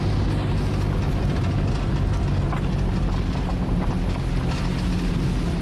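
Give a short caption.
Car driving along a road, heard from inside the cabin: a steady engine hum under tyre and wind noise.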